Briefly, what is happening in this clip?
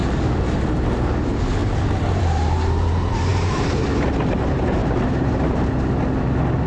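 A vehicle's engine running while driving over a snowy track, its pitch rising and falling with the throttle, over a steady rush of wind and road noise.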